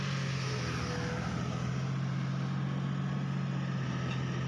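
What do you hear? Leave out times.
Komatsu hydraulic excavator's diesel engine running steadily under load as the machine levers itself onto a flatbed truck with its boom and tracks.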